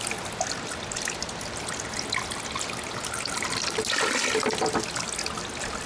Salvinsac, Mecanic fountain
France, Lozere, fountain
France, 23 July 2007, 23:56